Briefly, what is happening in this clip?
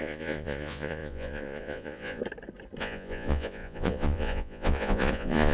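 Underwater rushing and rumble with many scattered clicks and knocks as a freshly speared fish thrashes on the spear close to the camera.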